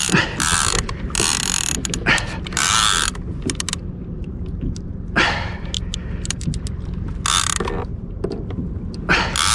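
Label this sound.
fishing reel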